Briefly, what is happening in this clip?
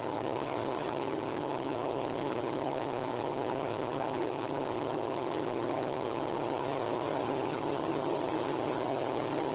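Steady noise of a laboratory wave tank running, its wave-making machinery and moving water, with a steady low hum underneath.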